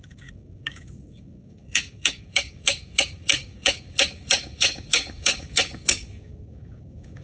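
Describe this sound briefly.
Hammer blows on a pry bar driven against the stuck timing gear of a Wisconsin V4 engine.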